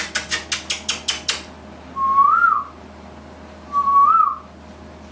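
A quick run of about eight sharp clicks, then two short whistles a second and a half apart, each holding a note before a quick rise and fall.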